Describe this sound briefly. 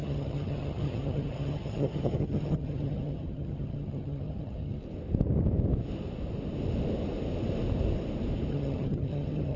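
Wind from a paraglider's flight rushing over the camera microphone: a low buffeting rumble that swells and eases in waves.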